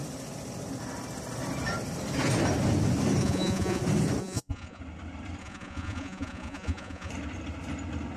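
Loaded container wagons of a freight train rolling past close by, wheels clattering on the rails and growing louder about two seconds in. Just before halfway it cuts off abruptly to a quieter, steady diesel locomotive engine sound from further off.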